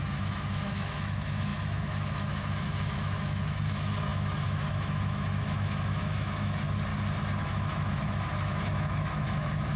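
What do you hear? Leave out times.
New Holland 2100 self-propelled forage harvester running under load as it chops sorghum.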